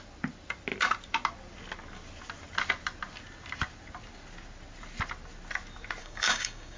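Scattered light clicks and taps of a Torx screwdriver working screws loose from the hard drive's metal bracket, with one sharper click about six and a half seconds in.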